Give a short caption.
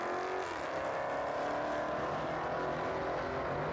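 A green Dodge Charger and a blue Ford Mustang accelerating hard side by side down a drag strip, their engines revving up at full throttle.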